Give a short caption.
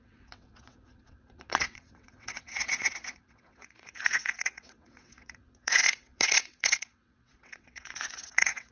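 Blind-bag packaging being torn open and crinkled by hand.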